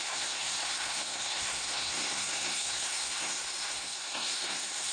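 Diced beef and onion sizzling steadily in a frying pan, stirred with a silicone spatula.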